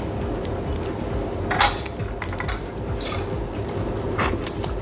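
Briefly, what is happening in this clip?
Hands peeling boiled shrimp.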